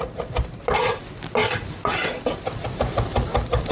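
Chef's knife mincing parsley on a wooden cutting board: a fast, even run of light knocks, about six a second, as the blade rocks up and down with its tip anchored. A few louder scraping strokes come about one to two seconds in.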